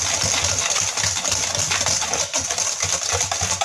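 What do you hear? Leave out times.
Wire whisk beating a runny egg-and-oil mixture in a stainless steel bowl: a rapid, steady clatter of the wires striking and scraping the metal.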